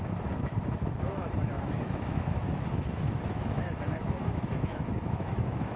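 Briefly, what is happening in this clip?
A passenger train running at speed, heard from an open carriage window: a steady, loud rumble of the wheels on the track with the rush of the air.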